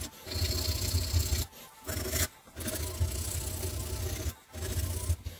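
Hand rubbing on a small hatchet: a faint, dry scraping rub in repeated strokes, broken by short pauses.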